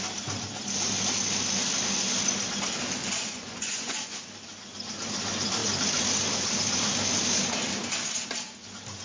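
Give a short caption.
Stick bundling and labeling machine running.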